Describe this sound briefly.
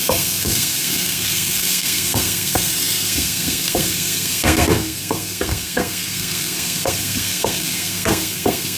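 Chopped onion and bell peppers sizzling in oil in a nonstick frying pan, while a wooden spatula stirs them, scraping and clicking against the pan.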